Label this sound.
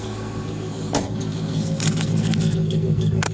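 car engine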